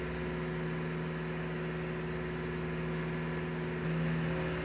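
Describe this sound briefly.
Fishing boat's inboard engine running steadily under way, a constant drone with wind and sea hiss over it, heard on deck.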